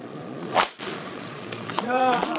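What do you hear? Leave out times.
Driver striking a golf ball off the tee.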